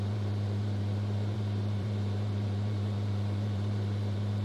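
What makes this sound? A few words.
turboprop aircraft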